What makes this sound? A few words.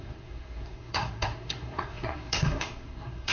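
torque wrench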